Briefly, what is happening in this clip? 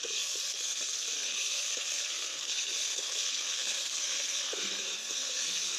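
Onions and ginger-garlic paste frying in ghee and oil in a pot.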